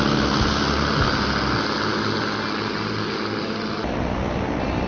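Cessna 170's six-cylinder Continental engine and propeller running at full takeoff power as the airplane lifts off and climbs out. The sound changes abruptly about four seconds in and turns duller.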